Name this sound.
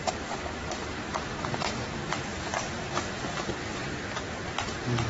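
screwdriver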